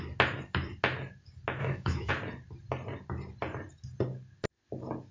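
Thin wooden rolling pin rolled back and forth over dough on a floured countertop: a regular rubbing stroke about three times a second. A single sharp click comes near the end.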